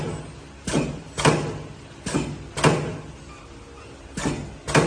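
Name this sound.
pipe cutter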